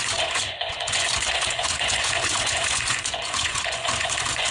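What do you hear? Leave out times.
Toy boxing robots punching as their buttons are pressed.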